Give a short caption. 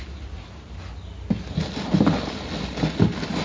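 Footsteps and scattered light knocks and rustles of someone moving about and rummaging for a pair of scissors.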